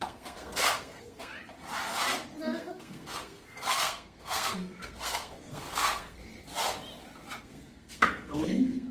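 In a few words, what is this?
trowel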